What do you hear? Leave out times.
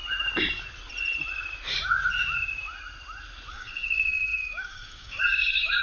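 Outdoor animal chorus.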